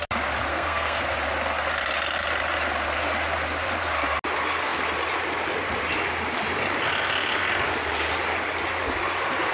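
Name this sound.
water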